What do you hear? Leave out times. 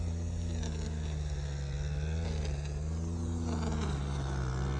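Gas string trimmer's small two-stroke engine running, its pitch rising and falling as the throttle is worked.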